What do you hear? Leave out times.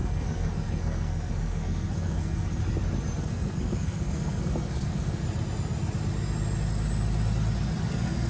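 Kenworth semi truck's diesel engine pulling along the road, heard from inside the cab.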